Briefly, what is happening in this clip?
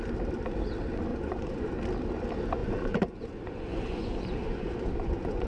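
Riding noise from a recumbent trike rolling along paved streets: a steady low rumble of tyres on the road.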